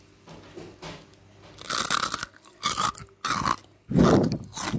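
Crisp fried kremesan (lacy tapioca-flour batter crumb) being broken and then bitten and chewed: faint crackling, then a run of loud, irregular crunches from about two seconds in, the loudest about four seconds in. The crunching shows it is very crispy.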